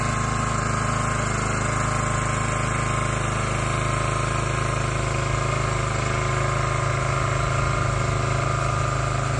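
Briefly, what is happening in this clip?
Engine of a Sungdo tracked orchard aerial work platform running steadily while it drives the hydraulic boom.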